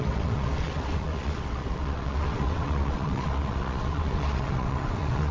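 Inside the cab of a moving pickup truck: a steady low rumble of engine and road noise.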